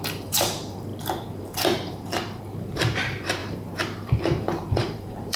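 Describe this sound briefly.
A person chewing a bread sandwich close to the microphone, with small wet mouth clicks and lip smacks scattered throughout.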